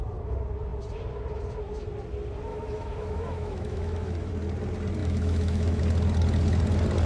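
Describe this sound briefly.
A deep, steady vehicle rumble under blowing wind.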